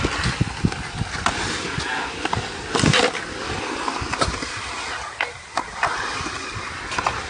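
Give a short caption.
Skateboard wheels rolling and carving on smooth concrete, with repeated sharp clacks as the board and trucks hit and land.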